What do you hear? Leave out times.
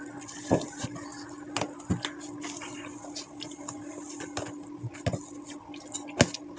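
Eating sounds picked up close: sipping and chewing, with scattered clicks of a metal spoon, over a steady low hum.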